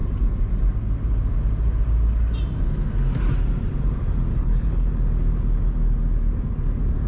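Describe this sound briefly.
Steady low engine and road rumble inside the cabin of a 1981 Hindustan Ambassador being driven, with a few brief swishes of noise along the way.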